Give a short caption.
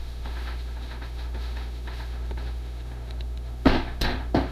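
Bread dough being divided and rounded by hand on a stainless steel worktop: faint rustling.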